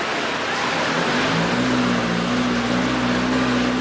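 A steady engine or motor hum that comes in about a second in and holds at an even pitch, over a constant hiss.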